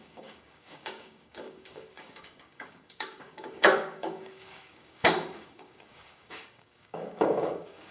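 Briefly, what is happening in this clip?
Clicks and knocks of metal lathe fittings and the wooden workpiece being handled as the faceplate assembly comes off a wood lathe.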